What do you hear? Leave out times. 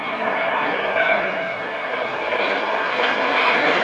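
Twin-engine jet airliner flying low overhead.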